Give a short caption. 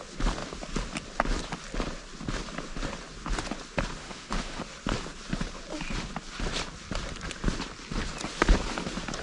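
Footsteps on sandy, gravelly ground: a long run of irregular light steps, with a few low rumbles along the way.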